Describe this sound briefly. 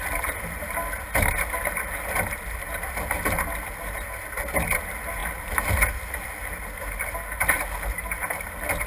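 Water rushing and splashing past the hulls of a NACRA F18 catamaran sailing fast, rising and falling in uneven surges, with wind rumbling on the microphone.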